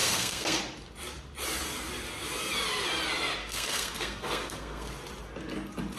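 Office chair being assembled with a cordless drill: rubbing and rustling of the parts and their plastic wrap, with the drill whirring at the chair's base.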